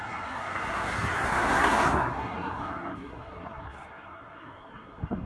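A car driving past on an asphalt road: its tyre and engine noise swells to a peak about one and a half seconds in, then fades away.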